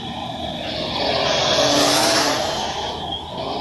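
Small quadcopter drone flying past close to the microphone: its propeller whine and rush swell up, peak just past the middle and fade away.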